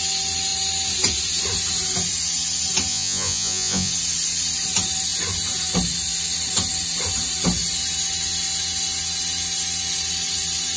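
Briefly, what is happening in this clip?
Mazak QTN-200MY-II CNC turning center running.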